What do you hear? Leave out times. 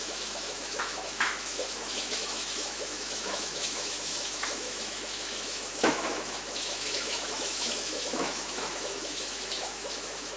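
Aquarium water running and splashing steadily, as from a tank's filter or aeration.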